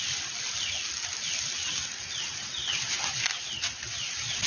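Dry rice bran pouring from a plastic sack into a plastic tub, a steady hiss with rustling of the sack. Over it a bird chirps over and over, short falling chirps about twice a second.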